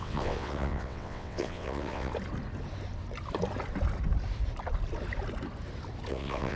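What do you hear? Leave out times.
A kayak being launched through shallow, muddy water: irregular splashing and sloshing with scattered knocks.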